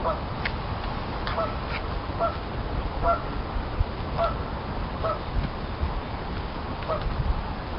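Geese honking, short calls repeated about once a second, with a couple of faint clicks of a digging tool in the soil.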